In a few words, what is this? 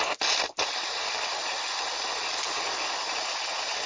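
gas torch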